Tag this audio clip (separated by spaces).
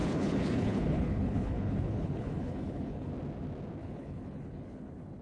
Missle Launch Rocket